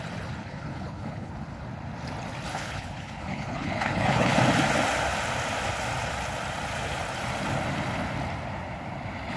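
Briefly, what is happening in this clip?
Small waves lapping and washing onto a pebbly sand beach on a calm sea.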